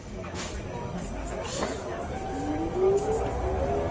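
A San Francisco Muni vehicle's motor whining upward in pitch as it gathers speed, over the steady rumble of the ride heard from inside.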